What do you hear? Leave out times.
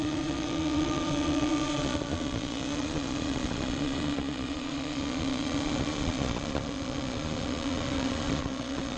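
Kawasaki ZX-6R inline-four engine at steady highway cruise.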